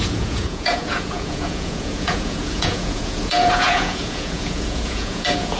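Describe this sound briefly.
Thin potato slices sizzling quietly in hot vegetable oil in a frying pan, with sharp clicks of metal tongs against the pan as the chips are turned. There are about five clicks.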